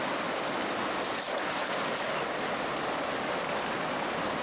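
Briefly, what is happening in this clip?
A swollen, fast-flowing muddy river rushing steadily.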